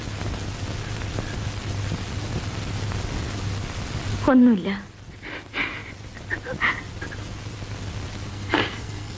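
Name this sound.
rain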